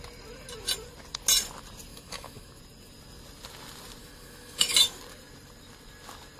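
A few sharp clinks of a metal snake hook knocking against gravel while a woven plastic sack is handled and opened, the loudest a quick double clink about four and a half seconds in.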